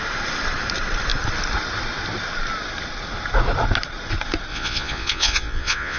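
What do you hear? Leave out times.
Surf and shallow seawater washing around a camera held at the waterline.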